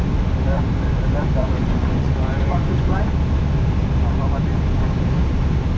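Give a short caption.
Steady, loud low rumble of airflow and engines heard inside an airliner cockpit in flight on approach.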